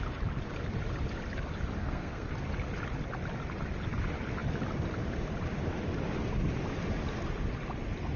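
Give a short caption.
Sea surf breaking and washing over flat shoreline rock shelves: a continuous rush of wave noise with the occasional louder splash.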